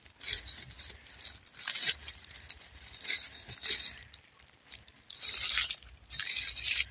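Dry fallen leaves rustling and crackling in short uneven bursts as a hand brushes them and grass aside from a porcini mushroom on the forest floor.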